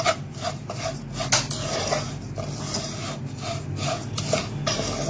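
Wooden spatula stirring and scraping broken vermicelli around a nonstick pan while it roasts in butter on low flame: irregular scraping strokes, two or three a second.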